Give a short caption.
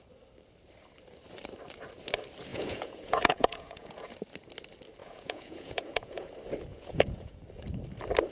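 Dry grass and weeds rustling and crackling as a person pushes through them, with a string of sharp, irregular clicks and snaps.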